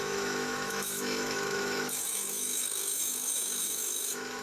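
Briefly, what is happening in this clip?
A restored Soviet Tomsk 460 W bench grinder running with a steady motor hum, while steel tools are pressed against its grinding wheels several times, each pass adding a high grinding hiss that stops when the tool is lifted away.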